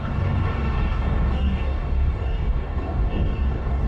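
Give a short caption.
Diesel engine of a DAF XF truck running as the truck manoeuvres slowly.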